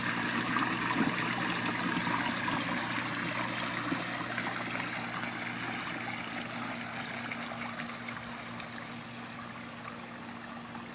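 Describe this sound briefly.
Small backyard pond waterfall.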